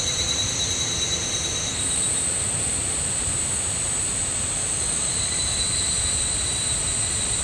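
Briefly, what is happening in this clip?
Summer insects singing in a steady, high-pitched chorus of several overlapping tones.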